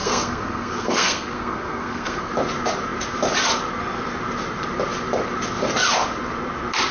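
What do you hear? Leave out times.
Shoes stepping and scuffing on a rubber gym mat as feet move through a fighting-stance footwork drill, the lead foot stepping and the other foot dragged after it. About nine short scrapes and taps are spread through, over a steady faint hum.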